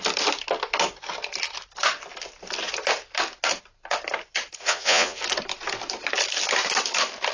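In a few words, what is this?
plastic packaging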